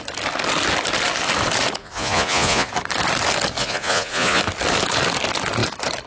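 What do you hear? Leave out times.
Plastic courier mailer bag being torn open and crinkled by hand.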